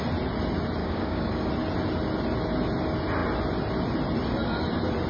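Steady low rumble of ship's engine-room machinery running, with no single knock or event standing out.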